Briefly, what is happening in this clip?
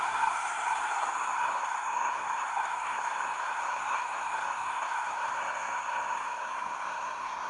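Slow, amplified human breathing from an art installation's soundtrack.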